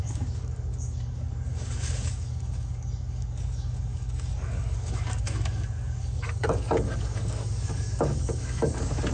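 A steady low mechanical drone, with a few short voice sounds about six and a half to eight and a half seconds in.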